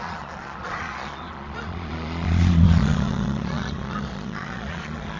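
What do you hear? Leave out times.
A flock of domestic geese honking, many short calls overlapping one another.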